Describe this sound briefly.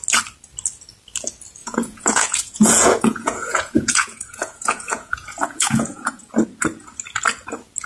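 A person chewing and biting adobo chicken necks, with wet mouth smacks and irregular clicks.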